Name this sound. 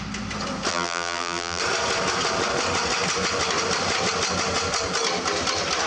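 hydraulic breaker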